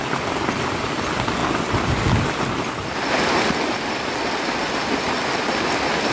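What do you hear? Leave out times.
Heavy rain falling steadily, a dense hiss of drops.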